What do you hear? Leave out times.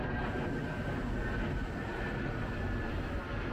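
Jet airliner passing overhead: a steady low rumble with a faint high engine whine that drifts slowly down in pitch.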